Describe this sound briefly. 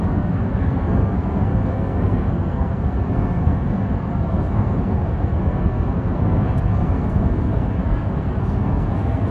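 Running noise heard inside a JR West 223 series 2500-subseries electric multiple unit motor car under way: a steady, loud, low rumble of wheels on rail and running gear, without clear change through the stretch.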